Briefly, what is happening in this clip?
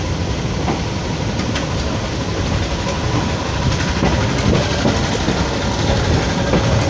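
Passenger-coach wheels rolling over the station's points and diamond crossings.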